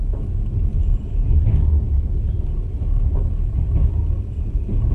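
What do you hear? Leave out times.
Passenger train running at speed, heard from inside the carriage: a steady low rumble of wheels on the rails with faint scattered clicks and rattles.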